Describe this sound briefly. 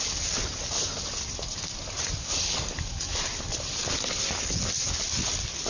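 Leaves and branches brushing and rustling as someone pushes through dense undergrowth holding a phone, with crackling handling noise against clothing.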